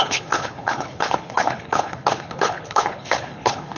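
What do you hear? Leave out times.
Hand clapping from a line of players.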